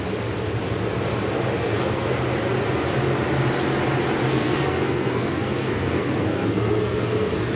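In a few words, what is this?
race cars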